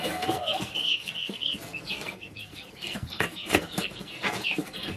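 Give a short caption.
A brood of meat bird chicks, Cornish cross and Western rustic broilers a few days old, peeping constantly: many short high chirps overlapping one another, with scattered knocks and rustles as they are handled.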